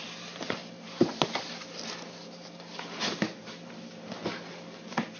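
Light knocks and rustles from a book being handled and set down, irregular, with the sharpest knocks about a second in, over a faint steady hum.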